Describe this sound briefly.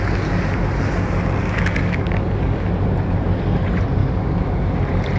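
Wind buffeting the microphone and water sloshing around a kayak under way, over a steady low hum that is typical of the kayak's electric trolling motor.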